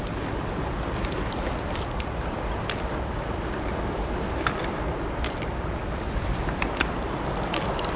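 Knife cracking and scraping at a sea urchin's shell, a scattered run of sharp clicks, over a steady wash of wind and surf.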